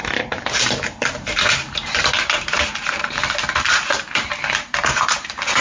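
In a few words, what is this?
plastic bag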